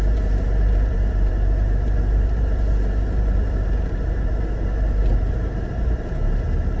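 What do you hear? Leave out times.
Car cabin noise: the low rumble of the engine and road while driving slowly, easing off while the car waits at a light.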